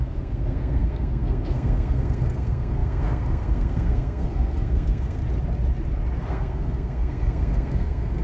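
Steady low rumble of a vehicle driving at road speed, heard from inside the cabin: engine and tyre noise.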